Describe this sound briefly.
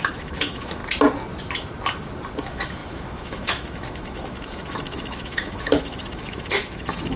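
Tangerine segments being chewed: wet, juicy mouth clicks and squelches at irregular intervals, with a couple of longer wet bursts.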